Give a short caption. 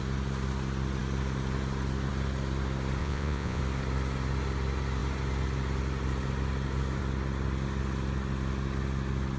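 Small tracked rice combine harvester running steadily as it cuts and threshes standing rice: a constant engine hum with the even clatter of the cutting and threshing mechanism over it.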